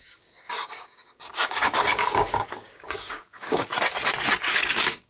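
Scissors cutting through card stock in three rough, crunching passes separated by short pauses.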